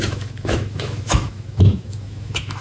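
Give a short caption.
Glossy slime being pressed and peeled out of a plastic compartment box by fingers, giving irregular sticky crackles, pops and tearing sounds.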